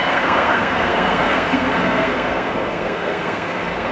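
Class 66 diesel-electric freight locomotive passing close, its engine drone under the rumble, followed by container wagons rolling over the rails.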